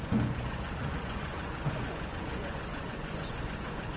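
A truck engine idling steadily, a low even hum, with a brief louder bump shortly after the start.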